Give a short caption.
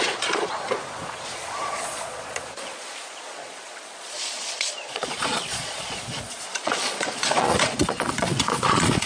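Long wooden rolling pin rolling out a round of dough on a floured wooden board.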